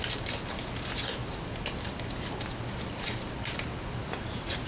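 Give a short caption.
Origami paper being folded and creased by hand: faint, scattered crinkles and crackles of the paper.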